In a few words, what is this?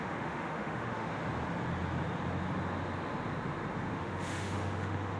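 traffic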